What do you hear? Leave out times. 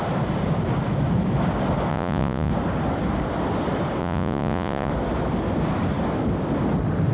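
Steady, unbroken rushing noise of a burning oil-well blowout, with fire hoses spraying water streams into its plume.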